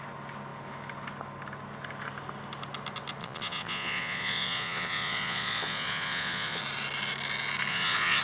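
Hand-held glass cutter scoring a straight line across a sheet of picture-frame glass: a brief run of fine rapid ticks, then a steady high scratchy hiss for about four and a half seconds that stops abruptly. A few light clicks follow as the glass is handled.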